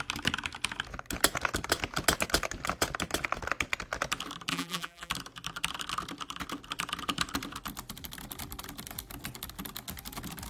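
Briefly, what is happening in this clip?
Fast typing on keyboards as a switch sound test: the Razer Ornata's mecha-membrane keys, which click as they near bottoming out, alternate with a Corsair K70 RapidFire's Cherry MX Speed mechanical switches.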